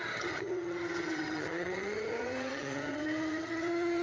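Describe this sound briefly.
Honda Magna V4 motorcycle engine running at a steady highway pitch.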